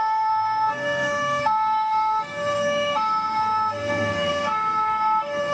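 Swiss ambulance's two-tone siren, alternating steadily between a high and a low note, switching about every three-quarters of a second.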